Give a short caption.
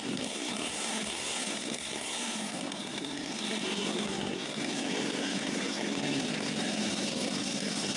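Stihl MS 250 two-stroke chainsaw running on its first operations check.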